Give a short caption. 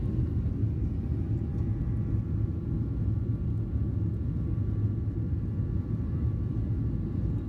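Boeing 737-800's CFM56-7B27E turbofan engines running, heard from inside the cabin beside the engine as the plane rolls along the runway: a loud, steady low rumble with faint whining tones above it.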